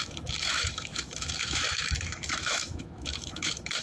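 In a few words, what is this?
packaging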